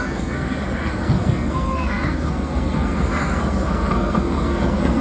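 ALCO WDM-3A diesel locomotive approaching, its low engine rumble growing steadily louder. Birds call repeatedly over it with short rising-and-falling notes.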